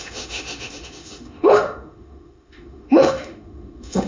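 Yorkshire terrier puppy giving two short barks, about a second and a half apart, each dropping in pitch. Faint rustling comes before the first bark.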